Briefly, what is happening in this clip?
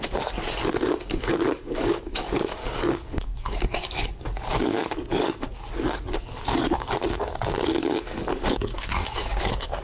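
Close-miked chewing and crunching of frozen ice chunks: a dense, continuous run of crackling crunches in a steady chewing rhythm.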